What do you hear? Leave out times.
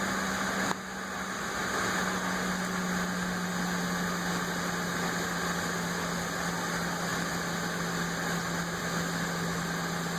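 Airliner cabin noise during taxi.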